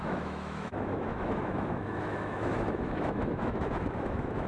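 Wind rushing over a helmet or action camera's microphone on a moving motorcycle, over the engine and road noise. The sound changes abruptly about a second in, the steady engine hum giving way to mostly wind.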